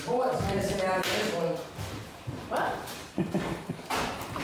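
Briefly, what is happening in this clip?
Indistinct talk with several sharp knocks.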